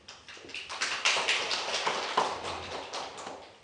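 A small audience applauding, with dense hand claps that build up about a second in and die away near the end.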